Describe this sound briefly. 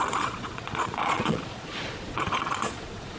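Metal rings and costume jewelry clinking and rattling as they are picked through by hand, in four short flurries.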